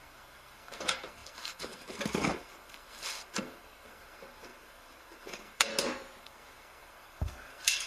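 Hand pop-rivet tool being squeezed to set rivets in a sheet-metal camera hood: scattered clicks and metallic clatter, with a sharp snap about five and a half seconds in and a dull thump near the end.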